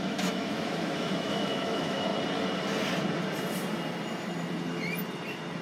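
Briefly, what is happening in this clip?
Class 66 diesel-electric freight locomotive hauling its train past, its two-stroke V12 engine holding a steady drone over the rumble of the wagons on the rails.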